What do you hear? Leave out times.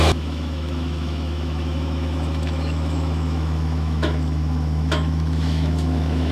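Engine of a front loader carrying a round hay bale, running steadily.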